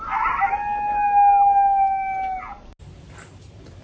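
A canine howl: one long held note, falling slightly in pitch, lasting about two seconds.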